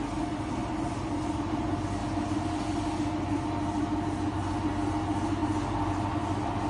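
HFM-2000 ball fiber machine running, rolling hollow fiber into fiber balls: a steady mechanical drone with a constant low hum and several fixed tones, even in level throughout.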